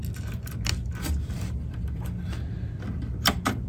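Small plastic wire-harness connectors being unplugged and plugged in on a cassette deck's circuit board: a few short clicks and rattles, a cluster about a second in and two more near the end, over a steady low hum.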